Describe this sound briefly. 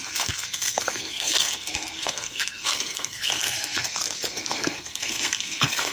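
Footsteps crunching and rustling through dry leaf litter, twigs and undergrowth on a woodland path: irregular crackles and snaps.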